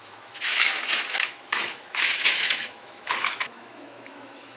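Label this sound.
bread sticks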